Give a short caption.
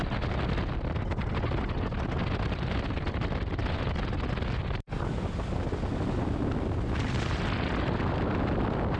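Bass boat running fast across open water: heavy wind buffeting the microphone over the steady drone of the boat.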